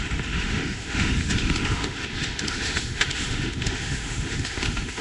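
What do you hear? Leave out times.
Mountain bike descending a dry, loose, rocky dirt trail at speed: a steady rumble of tyres over dirt and rocks, with the bike rattling and wind buffeting the camera microphone.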